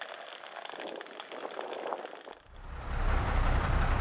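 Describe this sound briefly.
Engine of a large four-wheel-drive off-road tour bus idling.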